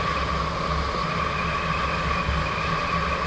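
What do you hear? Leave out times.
Gotway MSP electric unicycle riding along at speed.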